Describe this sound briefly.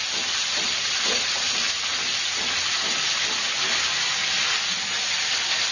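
Soy-and-calamansi-marinated cubed pork sizzling in a hot wok of sautéed onion as it is tipped in from a metal bowl.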